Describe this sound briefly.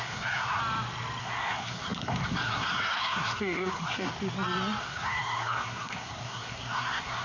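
A flock of geese calling, many short honks overlapping one another throughout, over a steady low hum.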